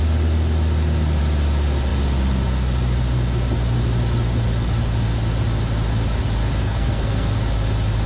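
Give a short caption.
Piston engine and propeller of a Van's RV-7 in flight, heard inside the cockpit with steady airflow hiss.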